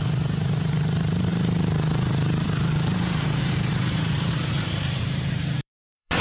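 A steady, low mechanical hum, as of a motor running, which drops out for a moment near the end.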